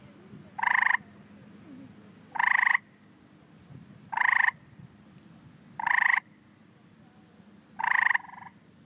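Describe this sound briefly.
Tree frog giving its mating advertisement call.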